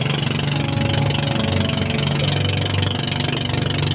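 Boat engine of a motorised outrigger boat running steadily at sea, with a fast, even pulsing beat.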